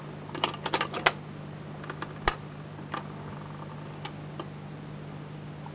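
Dansette record player's auto-changer going through its change cycle: a cluster of light mechanical clicks about half a second in, a louder clunk about two seconds in as the record drops, then a few faint clicks, over the steady low hum of the running turntable.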